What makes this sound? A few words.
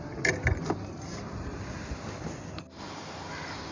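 tube cutter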